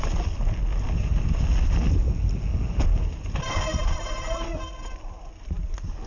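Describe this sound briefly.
Mountain bike ridden fast down a loose dirt trail: tyres rolling and skidding, with the chain and frame rattling over bumps.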